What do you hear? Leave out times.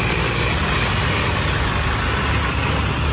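Diesel farm tractor engines running hard as John Deere and Swaraj tractors are driven at speed, a steady low engine drone with a broad noisy rush over it.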